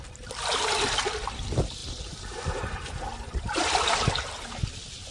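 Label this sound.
ocean waves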